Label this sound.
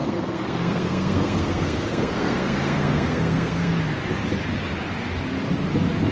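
car engine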